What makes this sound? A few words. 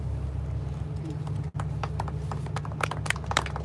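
applause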